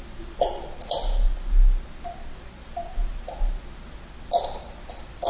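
Computer mouse clicking about ten times at irregular intervals, sharp and short, bunched near the start and again in the last second and a half, as sketch lines are selected and deleted.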